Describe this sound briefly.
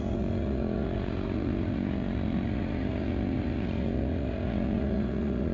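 A 250 cc enduro motorcycle engine running at a fairly steady speed while the bike rides along a snowy track.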